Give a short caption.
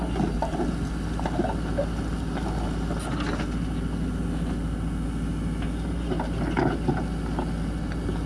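Cat 434E backhoe loader's diesel engine running steadily as its front loader bucket works a pile of paving stones, with scattered clatters and knocks of stone against stone and steel.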